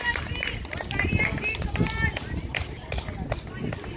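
Indistinct voices of players and onlookers talking and calling out, strongest in the first half, with scattered sharp clicks.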